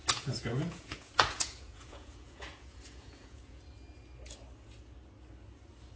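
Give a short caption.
Sleeved playing cards being handled on a playmat: repeated soft clicks, slides and rustles of cards being drawn, fanned, shuffled and set down.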